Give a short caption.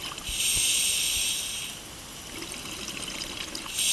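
Scuba regulator breathing underwater.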